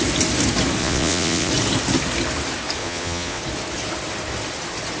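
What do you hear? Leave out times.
Steady rain with water pouring and splashing.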